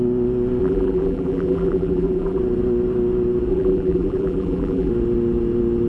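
Kawasaki Ninja H2's supercharged inline-four engine cruising at a steady low city speed, its note holding one even pitch, heard from the rider's seat with wind noise on the microphone.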